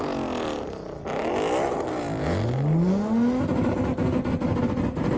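A loud tuned car engine revving: engine pitch swings up and down twice, then about halfway through a rev climbs steeply and is held at high revs.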